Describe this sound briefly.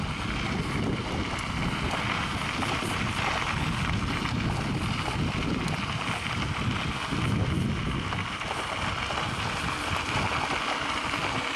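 Bicycle tyres rolling on a fine gravel path, with wind on the microphone.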